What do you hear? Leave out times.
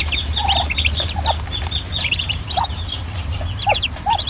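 Newly hatched Muscovy ducklings peeping: many rapid, overlapping short high calls, with scattered lower single notes among them.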